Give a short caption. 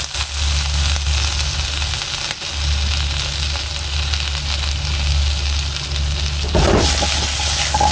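Chunks of potato sizzling steadily in oil in a frying pan.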